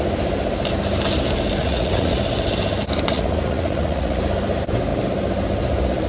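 A stick welder burning a rod on the steel fork carriage of a forklift, over a steady low machine hum, with a few faint clicks.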